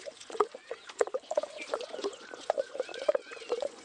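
Wet masala paste being ground by hand in a stone grinder (aattukal): the stone pestle squelches and scrapes the sticky paste against the stone bowl in quick, irregular strokes. The paste is nearly ground smooth. Birds chirp faintly behind it.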